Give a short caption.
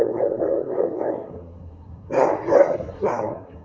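Dogs barking in three bouts of several barks each.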